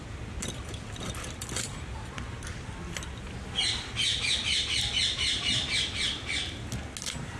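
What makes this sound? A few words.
bird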